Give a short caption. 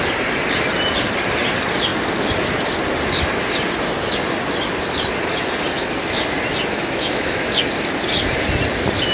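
Outdoor ambience: small birds chirping often and irregularly over a steady background hiss.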